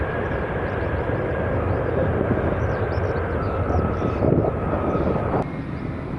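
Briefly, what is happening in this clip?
Airbus A350 jet airliner touching down.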